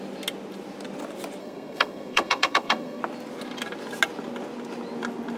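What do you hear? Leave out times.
Small metal tools and screwdriver bits clicking and rattling on a workbench.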